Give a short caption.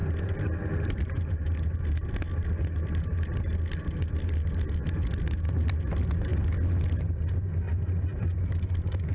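Steady, loud wind buffeting and rumble on the microphone of a GoPro Hero 2 carried on a mountain bike, mixed with tyre noise on a dirt track.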